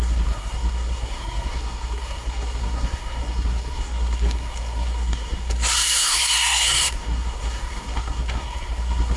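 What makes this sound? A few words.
power tool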